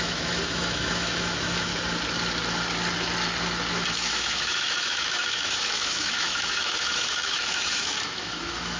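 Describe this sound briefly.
A 1/2 HP, 6-inch bench grinder driving a home-built belt sander attachment, its motor running with a steady hum.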